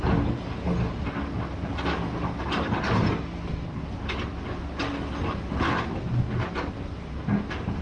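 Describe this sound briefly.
Heavy excavator working: a diesel engine runs steadily under load while its steel parts knock and clank again and again at irregular intervals.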